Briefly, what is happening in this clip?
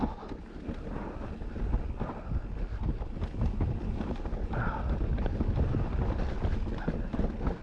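Specialized Turbo Levo electric mountain bike riding fast down a rough trail: wind buffeting the camera microphone over the rumble of tyres on dirt, with frequent knocks and rattles from the bike as it hits bumps.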